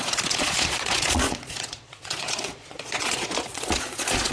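Clear plastic bag crinkling as a router wrapped in it is handled and lifted in its box, with a single knock about one and a half seconds in. The crinkling eases off briefly in the middle and picks up again.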